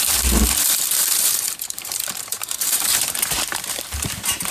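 Crinkling and rustling of a white patent Pleaser Flamingo-3028 thigh-high boot being handled, with a dull heavy thump about half a second in.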